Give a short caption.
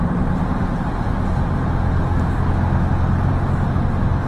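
Inside a moving route minibus: the engine runs at a steady cruise under constant road and tyre noise.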